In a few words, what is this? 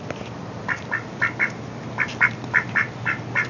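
duck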